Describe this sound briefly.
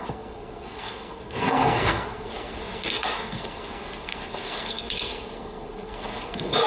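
Wooden strips of a laminated ash-and-walnut bow being handled on a wooden workbench: irregular bursts of wood rubbing, sliding and knocking, with quiet gaps between.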